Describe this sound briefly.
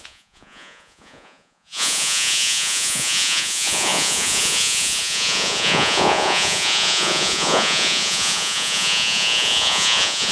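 Compressed-air blow gun hissing.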